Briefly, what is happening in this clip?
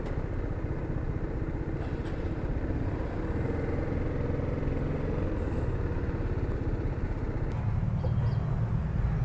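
Motorcycle engine running, with a steady low drone of engine and road noise.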